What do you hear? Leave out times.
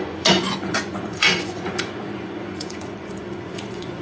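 Metal ladle stirring thick dal in a metal pan, knocking and scraping against the pan.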